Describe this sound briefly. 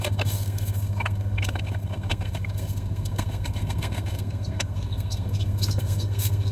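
Scattered light clicks and ticks of hand tools on a bicycle pedal and crank arm as the pedal is tightened.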